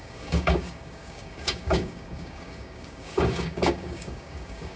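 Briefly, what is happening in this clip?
Timber top sash of a sash and case window being fitted into its case: a series of wooden knocks and thuds as it is set in.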